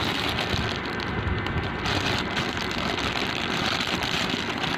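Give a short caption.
Clear plastic packaging crinkling and rustling in the hands as a paracord handle is taken out of its bag. It comes in stretches.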